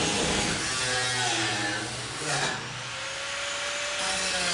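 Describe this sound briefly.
Electric angle grinder cutting into rusted sheet steel, its motor pitch sagging under load and recovering again and again.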